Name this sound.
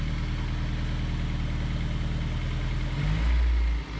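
car engine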